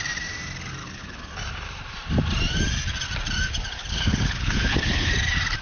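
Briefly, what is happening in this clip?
Small electric motors of toy-grade radio-controlled cars whining, the pitch rising and falling as the cars speed up and slow down. A low rumble comes and goes in stretches, and the sound changes abruptly a few times.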